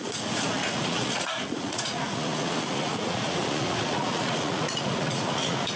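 Steady background din of a busy eatery, broken by a few sharp knocks and clicks.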